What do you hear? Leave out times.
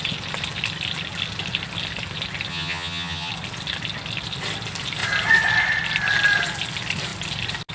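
Metal spoon stirring and clicking against a ceramic bowl of salt and pepper.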